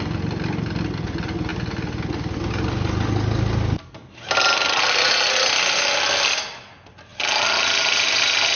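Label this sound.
drill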